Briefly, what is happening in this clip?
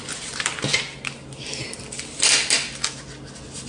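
Vinyl sheets and transfer tape being handled on a wooden table: a few short crinkles and rustles.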